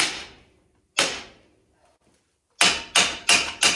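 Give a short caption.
Hammer blows on the front brake drum of a 1970 International Scout, knocking it to work it off the hub.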